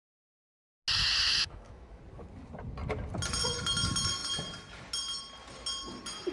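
Dead silence for about a second, then a short, loud burst of noise. About three seconds in, a bell starts ringing with bright metallic chiming and keeps on for about three seconds before stopping.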